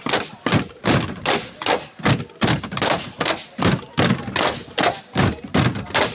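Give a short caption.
Bamboo poles of a Cheraw bamboo dance clacking together and against the base bars in a steady rhythm.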